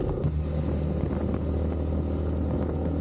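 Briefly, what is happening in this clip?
Motorcycle riding on a road.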